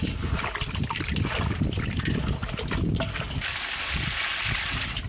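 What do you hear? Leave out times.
Hands mixing raw chicken pieces with turmeric in a large metal pot: irregular wet squelching and slapping of the meat.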